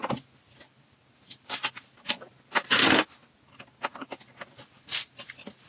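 Scattered small plastic clicks and taps as a plastic piece is worked loose from a stock car radio's tabs, with one louder clatter about three seconds in.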